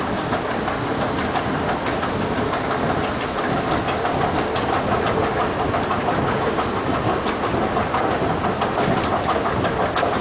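Airport moving walkway running: a steady hum under a rapid, rhythmic clicking of its treads. The clicking grows louder and denser over the last few seconds.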